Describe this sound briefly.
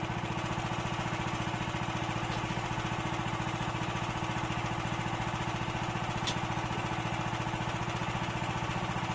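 Gas engine of a Woodland Mills HM130Max portable bandsaw mill idling steadily.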